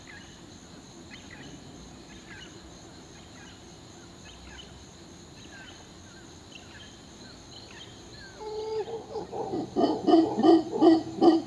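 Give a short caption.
Mantled howler monkey calling.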